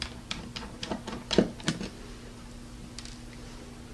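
A run of light, sharp clicks and ticks from a small screwdriver, tiny case screws and the SSD's metal casing being handled on a wooden surface, with two louder taps about one and a half seconds in.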